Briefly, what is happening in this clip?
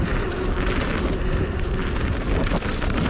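Mountain bike rolling fast down a dirt singletrack: steady wind rushing over the camera microphone, with tyres rolling on dirt and loose rock.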